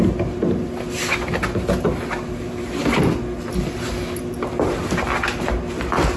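Dogs moving about on a camouflage fabric dog tent, the husky tugging at it: rustling with scattered knocks and thumps, the loudest about two and a half seconds in and again about five and a half seconds in.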